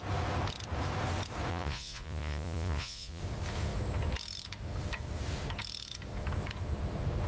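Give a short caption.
Ratchet and wrench clicks and metallic clanks from hand tools on an assembly line, over a steady low machinery hum.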